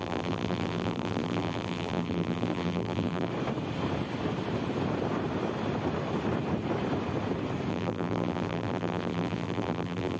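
Steady wind rushing over the microphone on a boat at sea, mixed with the wash of choppy waves.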